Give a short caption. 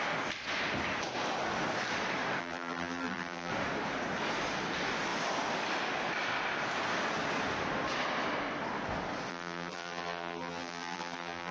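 Loud crowd cheering and yelling at an ice hockey game, a steady roar.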